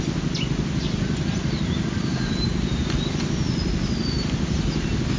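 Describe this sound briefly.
Rural outdoor ambience: a steady low rumble.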